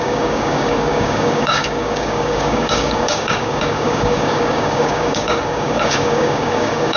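Shredded chicken being stirred with a utensil in a ceramic mixing bowl: soft scraping and rustling, with the utensil knocking sharply against the bowl about seven times at uneven intervals. A faint steady hum lies underneath.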